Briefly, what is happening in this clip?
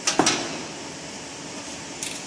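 Metal clanks and scrapes as a perforated steel sieve screen is pried loose with a metal bar and lifted off a round stainless-steel sieve frame.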